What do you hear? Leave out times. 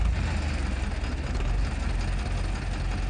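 An engine running steadily with a deep low rumble.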